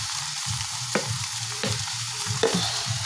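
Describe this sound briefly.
Egg, cabbage and corned beef sizzling steadily in a nonstick frying pan, with a wooden spatula pressing and scraping across the food.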